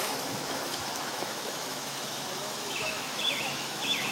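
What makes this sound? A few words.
ambience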